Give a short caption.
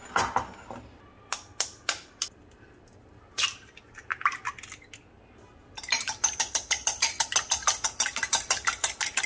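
Scattered clinks and taps of a spoon and utensils against a glass mixing bowl and steel lid, each one separate.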